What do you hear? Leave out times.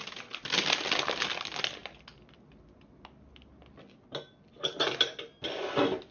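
White paper wrapping crinkling and rustling in irregular bursts as a pastry is unwrapped by hand.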